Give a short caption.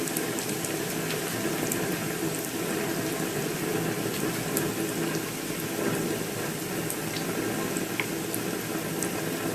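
Spring-roll-wrapped fermented cassava rolls deep-frying in hot oil in a pan: a steady bubbling sizzle with scattered small crackles.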